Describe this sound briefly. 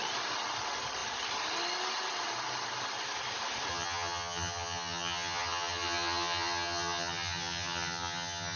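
Handheld electric drill running continuously, its motor pitch rising and falling again and again as its speed changes.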